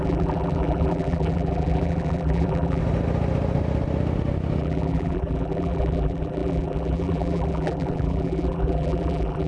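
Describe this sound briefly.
Harley-Davidson Sportster's air-cooled V-twin engine running under way, heard from the rider's seat.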